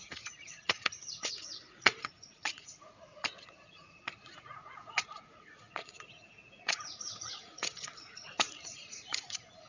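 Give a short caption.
Small birds chirping and twittering.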